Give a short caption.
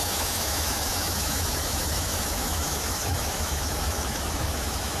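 Wind buffeting the phone's microphone.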